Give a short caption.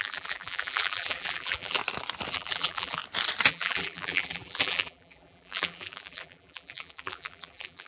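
Hands handling a cardboard toy box and crinkly plastic packaging.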